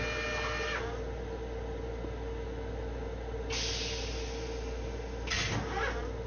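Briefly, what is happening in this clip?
Inside an M7 commuter railcar's restroom, a steady low rumble and a constant hum from the car, broken by a few sharp clicks and rattles.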